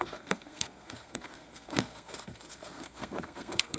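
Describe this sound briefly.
Irregular plastic clicks, snaps and crinkling of a 2004 Volvo XC90's gear shifter boot and console trim being pried and worked loose by hand.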